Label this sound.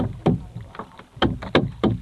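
knocking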